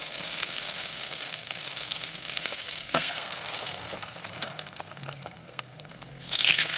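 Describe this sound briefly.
Egg omelette frying in hot oil in a pan, sizzling steadily, while a metal slotted spatula scrapes and clinks against the pan as the egg is folded and turned.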